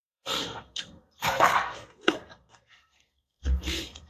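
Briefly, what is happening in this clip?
Close-miked eating sounds from a clip-on microphone.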